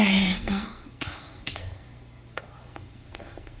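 A woman murmurs a short word in the first second, then a few faint, sharp clicks as a tarot deck is handled in her hands.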